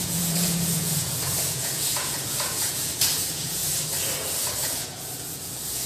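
Felt whiteboard eraser wiping marker off a whiteboard: a soft, repeated rubbing, with one small click about three seconds in.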